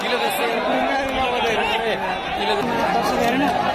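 A large crowd of cricket spectators chattering, with many voices overlapping in a steady din.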